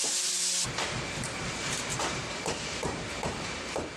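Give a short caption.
Mallet striking wedges driven in around the edge of a fiberglass boat mold, to pop the cured cap out. First a steady hiss, likely the air blown in under the part, with a few taps.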